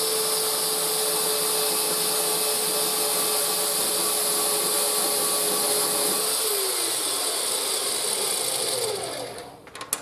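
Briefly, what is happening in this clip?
Parkside PMB 1100 A1 metal-cutting bandsaw.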